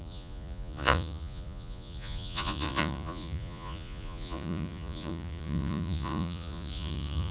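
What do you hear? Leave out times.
Scattered clicks and knocks of a pull-down kitchen faucet and its hose being handled and fed down into a stainless steel sink, with birds chirping in the background.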